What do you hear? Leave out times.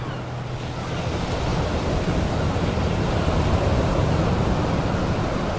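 Sea surf washing and breaking over coastal rocks, with wind.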